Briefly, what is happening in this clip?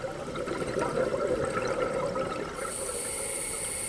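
Scuba regulator breathing heard underwater.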